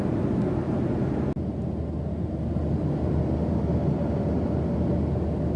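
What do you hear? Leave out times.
Steady cabin noise of a jet airliner in flight.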